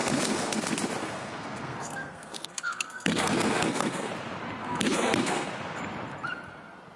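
Hand-cranked 1874 Armstrong Gatling gun firing three bursts of rapid shots, the first about two seconds long and two shorter ones after it, each ringing out as it stops.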